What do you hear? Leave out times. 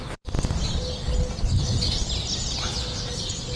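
Many small caged songbirds chirping and twittering together, with a faint steady hum under them.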